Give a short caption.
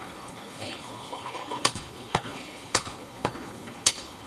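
Heavy butcher's knife chopping goat meat on a wooden stump chopping block.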